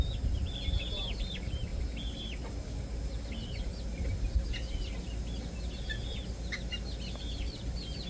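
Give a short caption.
Eight-week-old Serama bantam chicks peeping in quick runs of short, high-pitched calls, over a low background rumble.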